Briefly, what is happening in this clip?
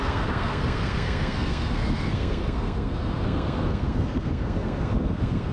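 Wind rush on the microphone and road noise from a scooter moving through slow traffic, with vehicle horns tooting.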